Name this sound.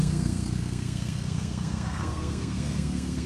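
motor vehicle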